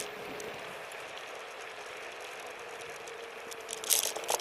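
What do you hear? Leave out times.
Xplorer Ambassador electric scooter riding on pavement: a steady tyre hiss and a faint motor whine that wavers slightly with speed, with sharp rattles from the scooter jolting over bumps several times.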